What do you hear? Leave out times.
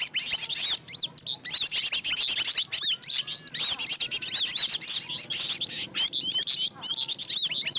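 A green leafbird (cucak ijo) singing continuously: a loud, fast, unbroken stream of varied chirps and trills.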